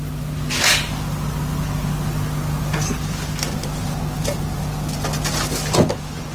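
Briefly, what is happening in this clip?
Toothbrush scrubbing small metal engine parts with scouring cleanser at a stainless-steel sink: a rasping bristle scrub broken by sharp clicks as the parts knock and shift, over a steady low hum.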